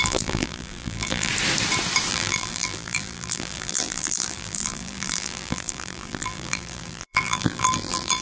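A cat eating from a glass bowl: irregular sharp clinks as its teeth and the food knock against the glass, with chewing in between.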